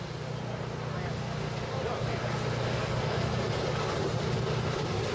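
A vehicle engine running with a steady low rumble that slowly grows louder, with faint voices in the background.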